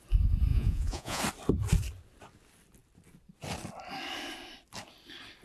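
Thin painted steel roofing panel being handled and pushed into place by hand: low rumbles and thuds of the sheet flexing, then knocks and a scraping rustle against the underlay membrane.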